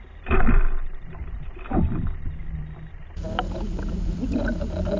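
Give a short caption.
Underwater sound of a pike striking a wobbling jointed lure: a few sudden knocks and thumps over a low rumble of water noise.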